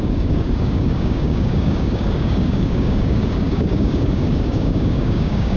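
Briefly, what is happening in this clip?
Car driving: steady road, tyre and wind noise.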